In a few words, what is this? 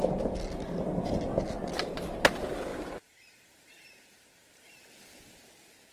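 skateboard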